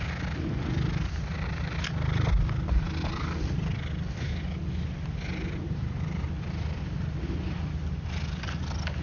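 Domestic cat purring steadily and faintly, close up, while it rubs against a person's legs, with soft rustles of fur against clothing and two brief clicks.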